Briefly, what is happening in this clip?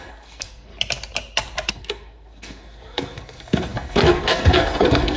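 Footsteps going up wooden stairs and across the floor.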